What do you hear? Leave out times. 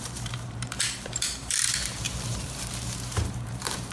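Plastic wrap and bubble wrap around a parcel crinkling and crackling as it is slit with a utility knife and pulled open by hand, in irregular sharp bursts over a low steady hum.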